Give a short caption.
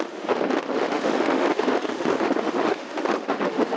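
Wind buffeting the microphone of a moving motorcycle over the steady running of a two-stroke motorcycle engine, with no breaks.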